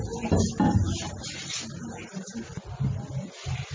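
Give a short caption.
Cookware clatter.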